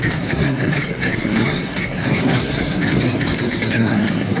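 Hummingbirds chattering in many quick, high chirps while hovering, over the low hum of their wings.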